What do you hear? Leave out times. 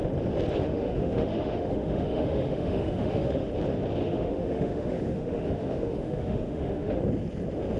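Wind buffeting a GoPro's microphone as it moves down a groomed ski run, with skis scraping over the snow.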